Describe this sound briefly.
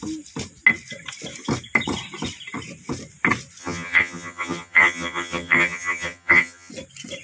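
Round stone pestle knocking and scraping on a flat stone mortar while mashing canned fish by hand.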